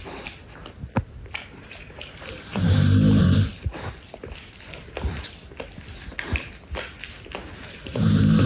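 Cane Corso puppy chewing on a rawhide bone: scattered sharp clicks and crunches of teeth gnawing the hard hide. About two and a half seconds in, and again near the end, the puppy gives a low grunt about a second long.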